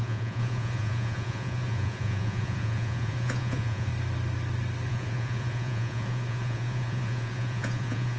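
Geeetech A10 3D printer sitting powered on and idle, its cooling fans running with a steady low hum. A few faint clicks come about three seconds in and twice near the end.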